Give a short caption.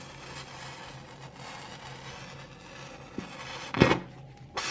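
Water pouring into a tub of soapy water over diecast model car parts, with several sharp knocks as the metal parts shift.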